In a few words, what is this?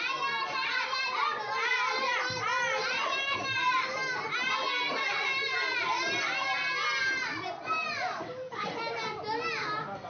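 children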